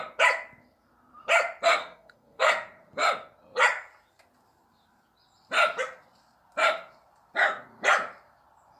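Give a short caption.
Dogs barking, short sharp barks in quick runs of two or three, repeated with brief pauses.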